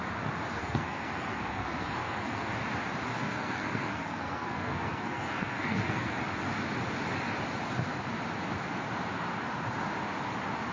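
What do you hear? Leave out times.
Steady road traffic noise from a busy multi-lane road: a constant wash of car tyre and engine sound.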